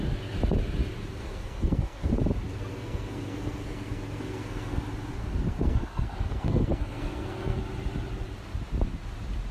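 Dodge Ram pickup truck's engine running steadily as the truck pulls forward, with gusts of wind buffeting the microphone.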